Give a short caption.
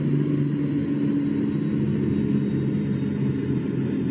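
Audi A7 45 TDI's 3.0-litre V6 diesel running hard under load on a chassis dyno, with a whine that climbs steadily in pitch as speed rises on the rollers.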